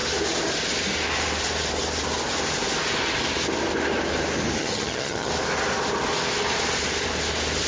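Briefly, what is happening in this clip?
Hand sanding of a Ford Explorer's front fender: sandpaper rubbed over the paint and bare-metal patches in quick back-and-forth strokes, over a steady low hum.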